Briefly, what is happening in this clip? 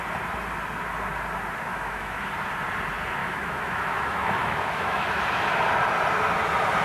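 Outdoor street ambience: a steady rushing hum of distant traffic.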